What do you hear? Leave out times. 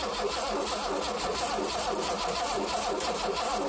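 1988 BMW E28 M5's S38 straight-six turning over on the starter in a rhythmic chug without firing, in two goes.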